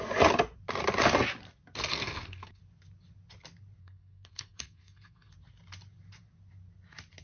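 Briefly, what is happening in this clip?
A craft kit being unpacked and handled.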